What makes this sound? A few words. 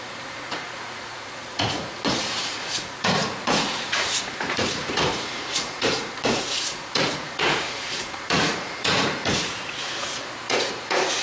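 plastering knife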